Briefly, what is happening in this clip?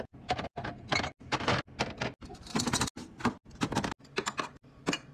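Cans and food containers knocking and clinking in quick, irregular clicks as they are set into fridge bins and a can organiser.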